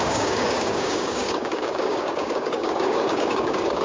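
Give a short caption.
A passenger train passing close at speed.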